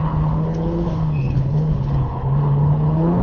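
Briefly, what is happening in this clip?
Car engine heard from inside the cabin, driven hard.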